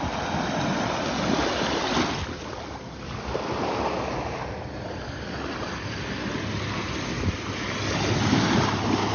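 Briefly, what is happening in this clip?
Low waves washing up onto a sandy beach.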